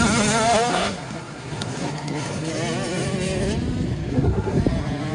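85cc two-stroke motocross bike engines revving up and down. Loud at first, the sound drops away about a second in, then builds again as the revs rise.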